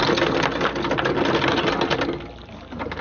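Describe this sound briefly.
Anchor chain clattering aboard as the anchor is hauled up.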